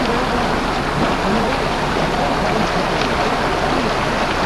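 Motorboat under way at low speed: a steady mix of engine noise and water washing along the hull.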